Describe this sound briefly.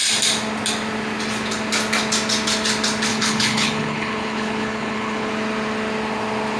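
Kitchen clatter: metal tongs and utensils knocking against pans and dishes in three short bursts of rapid clicks and knocks, over a steady low hum.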